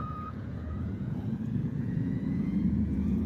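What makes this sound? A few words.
garbage truck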